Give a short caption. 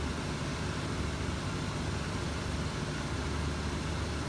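Shoe repair finishing machine running steadily, its motor-driven shaft of sanding and buffing wheels giving a low, even hum.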